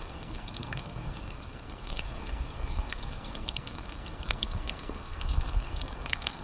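Irregular small, crisp crackles of someone chewing battered, deep-fried mantis shrimp, the soft shell crunching.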